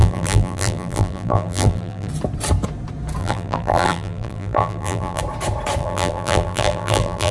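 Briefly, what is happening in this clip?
Chef's knife slicing an onion on a wooden cutting board.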